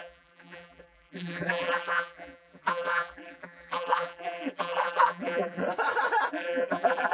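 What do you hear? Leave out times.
A man laughing hard and helplessly.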